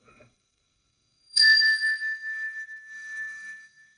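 A single struck bell tone rings out about one and a half seconds in and fades over the next two and a half seconds, its higher overtones dying away first. It is the signal that ends a moment of silent prayer.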